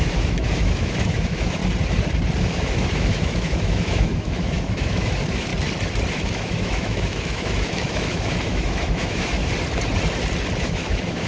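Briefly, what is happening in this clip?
Steady rain and road noise heard inside a car's cabin while driving through a heavy storm: rain striking the windshield and roof, and tyres hissing on wet pavement.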